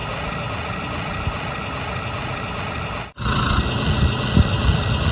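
KIZJORYA 1:20 battery-powered remote-control toy excavator running: a steady high electric whine over a rough low rumble. It cuts out for an instant about three seconds in, then resumes louder and rougher, with uneven low knocks.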